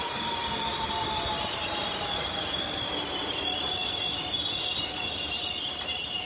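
Electric commuter trains on the track, with wheels squealing in several high, steady tones while a lower tone slowly falls in pitch. A single sharp knock comes right at the start.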